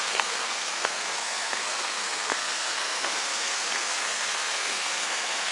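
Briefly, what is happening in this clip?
Steady rush of a small mountain creek cascading over rocks.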